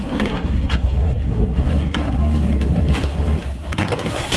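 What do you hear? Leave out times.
Formula Offroad car engines revving hard under full throttle. The pitch sweeps up and down while the car climbs the sand hill.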